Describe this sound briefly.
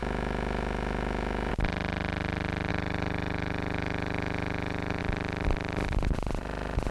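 Steady hum and hiss of an old optical film soundtrack, changing level abruptly at the splices.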